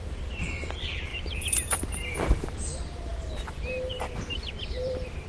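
Birds chirping in short calls, with a few brief whistled notes, over a steady low rumble of background ambience and a few faint clicks.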